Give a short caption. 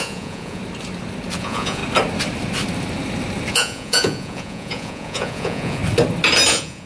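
Hammer blows on metal.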